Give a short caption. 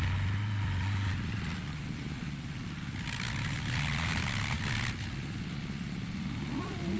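Fiat 72-93 tractor's diesel engine running with a steady drone.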